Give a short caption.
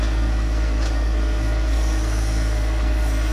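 John Deere 1025R compact tractor's three-cylinder diesel engine running at a steady speed while its backhoe digs a trench.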